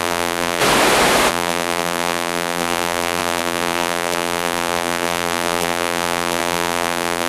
The noise of the river in forest
The sound of the river with boulders. The birds sing in the forest environment.
ambience, bird, river, nature, ambient, birds